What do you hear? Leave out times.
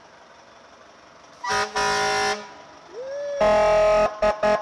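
Fire department tanker truck sounding its air horn.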